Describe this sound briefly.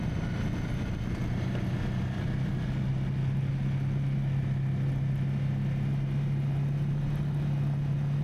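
Motorcycle engine running steadily at cruising speed under wind and road noise.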